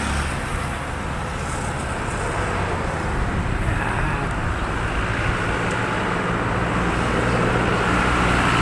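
An engine running, its hum growing louder over the last few seconds as it nears, over a low outdoor rumble.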